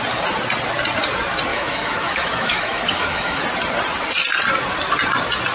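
Computer keyboard keys clicking in scattered taps, with a quick run of keystrokes about four and a half seconds in, over a faint steady room hiss.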